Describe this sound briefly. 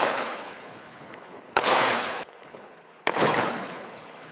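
Maltese festa aerial firework shells bursting overhead.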